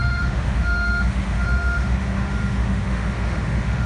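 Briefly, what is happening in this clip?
Low, steady rumble of vehicle engines in slow traffic.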